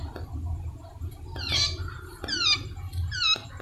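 Prenjak (prinia) held in the hand giving a series of four sharp calls, each falling steeply in pitch, about one every 0.7 s beginning a little before halfway, in reaction to a hand being thrust at it. A few faint taps come between the calls.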